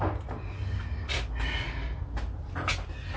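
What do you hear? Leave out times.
A person breathing hard while resting from burpees.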